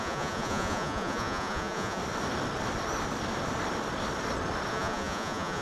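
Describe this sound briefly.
Electric motor and propeller of a Popwing FPV flying wing, heard through its onboard camera.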